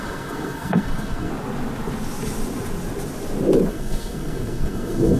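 Handling noise of a fabric car sunshade being pushed up and fitted against a glass roof: rustling, with a sharp click about half a second in and another near the end, and a couple of soft knocks in between.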